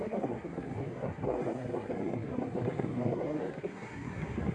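The flood-swollen Swat River rushing past in a loud, steady wash of noise, mixed with wind buffeting the phone's microphone.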